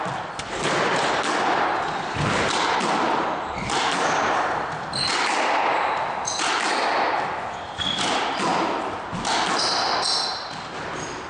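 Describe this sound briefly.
A squash rally.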